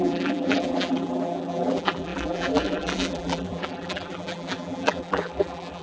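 A shovel scraping and digging into soft, freshly dug dirt and tossing it into a hole, with scattered scrapes and clicks. A steady engine hum runs under it and fades out about halfway through.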